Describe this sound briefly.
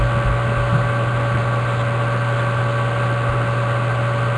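Steady electrical hum and hiss with a few faint whine tones above it, unchanging throughout.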